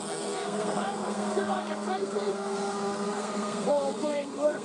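A pack of TAG two-stroke racing karts running together through a bend. The engines hold steady high notes while individual karts' revs rise and fall as they brake and accelerate.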